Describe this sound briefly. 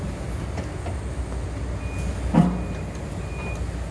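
Long-reach demolition excavators at work: a steady diesel engine hum.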